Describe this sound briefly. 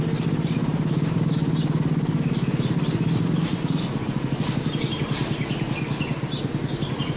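A cluster of honey bees buzzing.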